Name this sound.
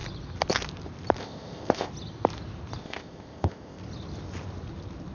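footsteps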